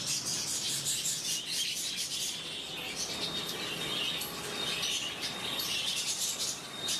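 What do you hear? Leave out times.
A flock of budgerigars chattering and warbling without a break.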